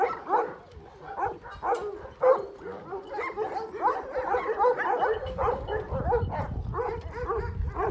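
A large pack of Kangal shepherd dogs barking together, many short calls overlapping in a continuous chorus.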